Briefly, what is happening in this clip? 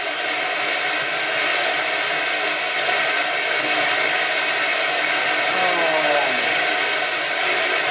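Static hiss from a Sony CF-9000 boombox's radio while its tuning dial is turned between stations.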